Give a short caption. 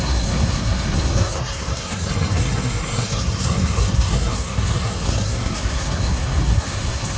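2-8-2 steam locomotive 4501 moving slowly, hissing steam over an uneven low rumble.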